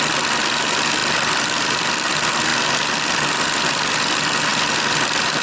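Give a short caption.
Steady, unchanging hiss with a faint hum, the background noise of an old film soundtrack.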